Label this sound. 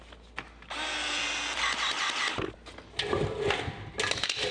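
PEX expander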